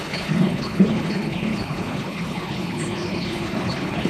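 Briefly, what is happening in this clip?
Electric Blackpool tram running on street track as it approaches and passes close by.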